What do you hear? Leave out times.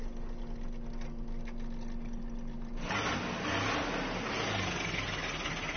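Diesel engine idling with a steady hum.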